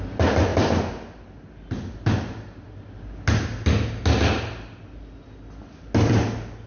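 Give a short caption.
Hammer driving small nails into a Billy bookcase's flat-pack panel: sharp strikes in short runs of two or three, about sixteen in all, each with a short ring.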